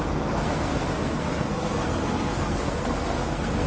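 Steady low hum of a boat's engine running under an even rush of wind and water noise.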